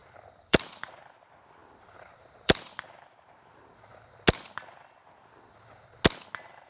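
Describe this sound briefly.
Early semi-automatic AR-15 SP1 rifle firing .223 55-grain rounds.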